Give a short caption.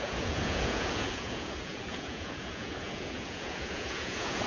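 Sea waves washing onto a beach.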